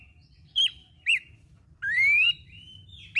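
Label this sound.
babbler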